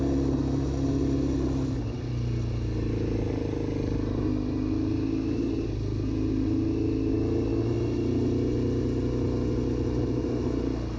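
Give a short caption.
Yamaha FZR sport bike's inline-four engine running under way.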